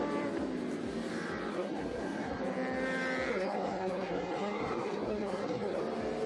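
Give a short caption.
A pack of racing motorcycles on the warm-up lap, several engines running together with their pitch wavering a little.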